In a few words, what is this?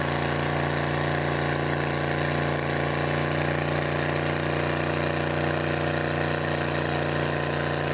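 truck engine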